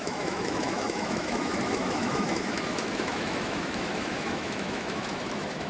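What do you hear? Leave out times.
Crowd noise in a badminton arena between rallies: a dense hubbub of cheering and chatter that slowly dies down.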